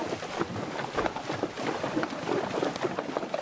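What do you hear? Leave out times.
Horses walking through a shallow creek, their hooves splashing water with many small, irregular splashes, heard close from the saddle.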